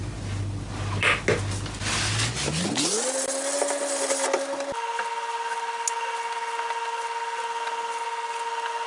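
Induction hob running under a pan: a low hum, a sharp knock, then a whine that glides up in pitch, holds, and jumps to a steady high tone that stays on, with a couple of faint clicks.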